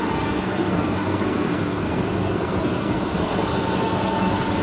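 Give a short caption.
Woodworking CNC nesting router machinery running: a loud, steady machine noise with several thin high whines that come and go.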